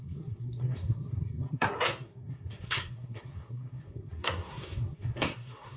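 Kitchen items being handled at a counter: a string of knocks, clatters and scrapes of dishes and cupboard or drawer parts, over a steady low hum.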